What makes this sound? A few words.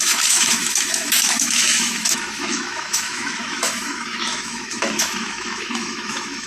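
simmering pot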